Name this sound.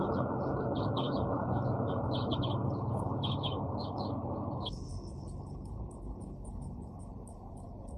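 birds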